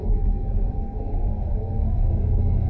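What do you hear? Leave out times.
A car's engine and tyre rumble heard from inside the cabin while driving at low speed: a steady low drone whose pitch shifts slightly as the car speeds up and eases off.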